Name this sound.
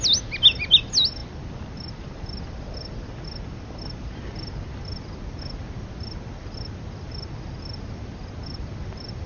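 cricket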